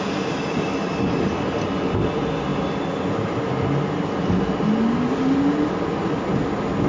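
R32 subway train running through a station, heard from inside the front car: a steady rumble of wheels on rail with a couple of knocks from the track, and a short rising whine about halfway through.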